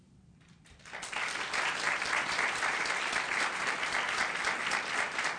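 Audience applauding, starting suddenly about half a second in and going on steadily.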